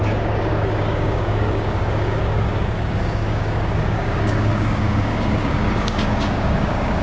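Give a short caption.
Vehicle engine idling steadily with a low hum.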